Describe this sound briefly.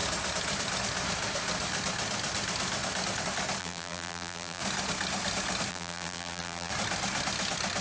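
J.I. Case steam traction engine working under load pulling a subsoil plow.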